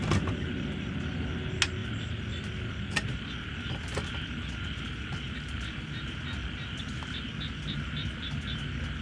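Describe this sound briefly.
Steady chorus of insects.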